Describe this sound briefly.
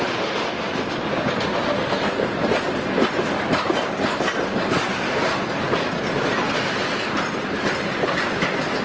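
Railway tank wagons rolling past at close range: a steady rumble and rattle of wheels on rail, with frequent clacks as the wheels cross rail joints.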